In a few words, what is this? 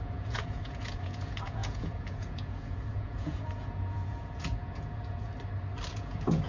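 plastic bag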